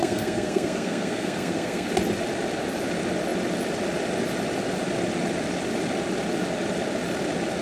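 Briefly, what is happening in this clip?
Steady low droning background noise.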